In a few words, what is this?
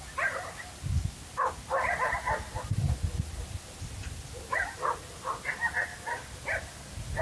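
dog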